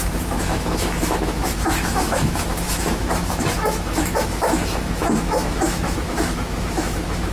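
Three-week-old puppies nursing from their mother: irregular wet suckling clicks and smacks, several a second, with small squeaks and whimpers.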